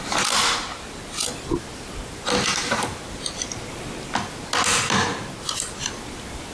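Bolt of a Springfield M1903A4 bolt-action rifle being worked by hand: sharp metallic clicks and clacks as the bolt is raised, drawn back and pushed home, in several separate clusters.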